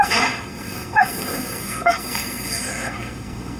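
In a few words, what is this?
yip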